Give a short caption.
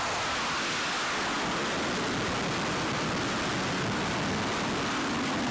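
F/A-18 jet engines in full afterburner during a catapult launch.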